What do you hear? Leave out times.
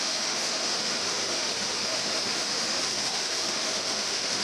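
Chocolate-coated wafer production line running: a steady, loud mechanical hum and hiss from its conveyor belts and enclosed cooling tunnel.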